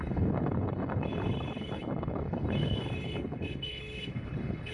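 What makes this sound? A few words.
car horn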